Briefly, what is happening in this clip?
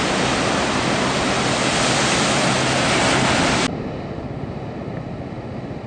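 Ocean waves breaking and washing over a rocky shoreline: a continuous rush of surf that swells irregularly as waves hit the rocks.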